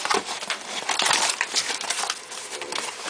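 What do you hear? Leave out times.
A cardboard shipping box being handled and opened by hand: irregular rustling, scraping and tapping of the cardboard as its flaps are pulled apart.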